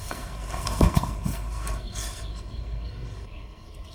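A thrown steel stone chisel strikes a wooden stump target with one sharp knock about a second in, over faint outdoor background noise.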